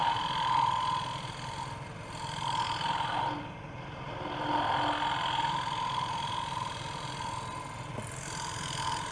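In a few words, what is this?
wood lathe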